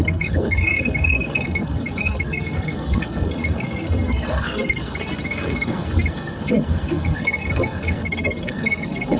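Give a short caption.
Engine and road rumble inside a moving vehicle's cabin, with a thin, high chirping that keeps coming and going.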